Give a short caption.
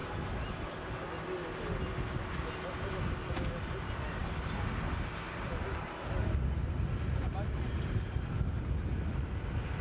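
Engines running steadily, with indistinct voices.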